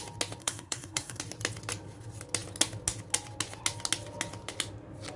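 A deck of cards being shuffled by hand: an uneven run of crisp clicks, several a second, as the cards slap together.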